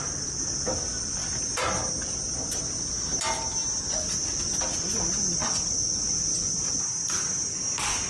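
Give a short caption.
Insects keep up a steady, high-pitched drone. Scattered sharp knocks and taps break in.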